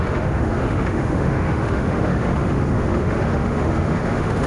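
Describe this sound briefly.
Steady rush of wind on the microphone mixed with a motorcycle's engine and road noise while riding at speed.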